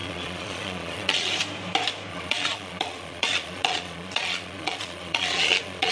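A perforated steel ladle scrapes and stirs semolina roasting in a large aluminium pot. It begins as a continuous scraping, then breaks into distinct strokes about twice a second from about a second in.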